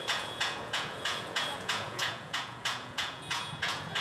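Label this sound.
knocking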